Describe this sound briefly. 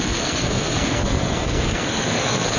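Whitewater rapids rushing steadily all around a kayak, loud and close, with wind and spray buffeting the microphone.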